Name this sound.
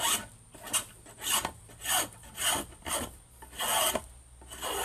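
wood scraping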